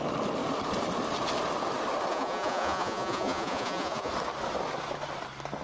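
Off-road car driven hard at close range, a loud continuous rush of engine and tyre noise that eases about five seconds in to a lower, steadier engine hum.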